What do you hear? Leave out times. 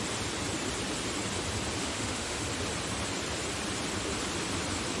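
River water rushing and churning through the mill race beside the water wheels, a loud, steady rush that does not change.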